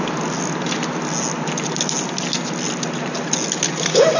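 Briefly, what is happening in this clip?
A freshly landed salmon flapping and being handled, with scattered light taps and rattles over a steady background hiss.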